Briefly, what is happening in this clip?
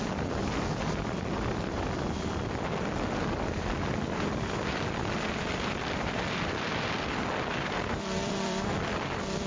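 Quadcopter drone's electric motors and propellers buzzing steadily, heard from its onboard camera, with wind rushing over the microphone. The pitch shifts up and down several times as the motors change speed while the drone manoeuvres and drops lower.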